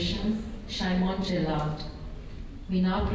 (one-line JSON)
{"title": "ataka, ranga shankar theatre - bangalor, karnataka, ranga shankar theatre", "date": "2011-02-15 15:12:00", "description": "a third recording at the same location - here: an anouncement\ninternational city scapes - social ambiences, art spaces and topographic field recordings", "latitude": "12.91", "longitude": "77.59", "altitude": "920", "timezone": "Asia/Kolkata"}